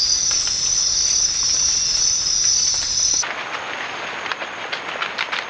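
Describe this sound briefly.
Rainforest insect chorus: a steady high-pitched trilling of many insects over a constant hiss.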